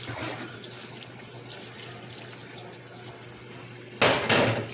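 Tap water running into a metal colander of cooked macaroni in a stainless-steel sink as the pasta is rinsed. A brief, much louder burst of noise about four seconds in.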